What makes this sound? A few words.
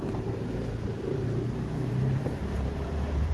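car engine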